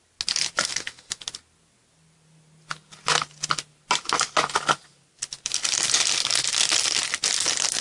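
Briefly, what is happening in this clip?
Packaging handled by hand: a clear hard plastic case clicking and tapping, and two long stretches of crinkling plastic and paper wrapping, with scattered clicks between them.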